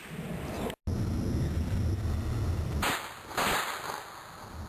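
Two sharp bangs about half a second apart, around three seconds in, from small homemade explosive charges, over a steady low rumble.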